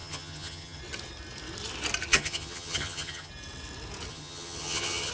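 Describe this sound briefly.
Traxxas TRX-4 Land Rover Defender RC crawler's electric motor and gears whining as it crawls over rocks, with its tires and the towed trailer knocking and clattering on the stone.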